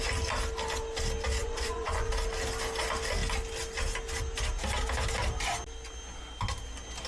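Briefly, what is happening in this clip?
Gloved hands handling the wiring and a burnt fan relay board in a furnace cabinet.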